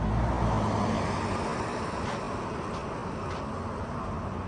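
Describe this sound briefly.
Road traffic passing on a wet road.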